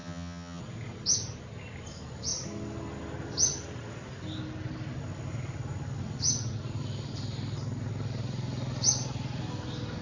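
A bird repeating a short, sharp, high chirp that drops quickly in pitch, about five times at uneven intervals of one to three seconds, over a steady low rumble of background noise.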